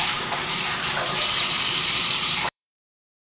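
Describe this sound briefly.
Bathroom sink faucet running in a steady stream, as face cleanser is rinsed off.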